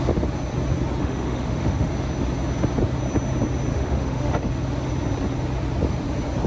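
Kenworth W900 semi-truck at highway speed, heard from inside the cab: a steady diesel engine drone mixed with loud road and wind noise.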